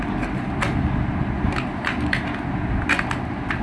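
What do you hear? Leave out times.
Hands handling a plastic toy airliner and loading AA batteries into its battery compartment.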